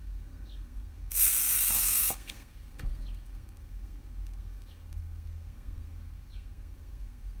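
Aerosol can of quilt basting spray, a temporary fabric adhesive, spraying one burst: a loud steady hiss about a second long, starting a little over a second in.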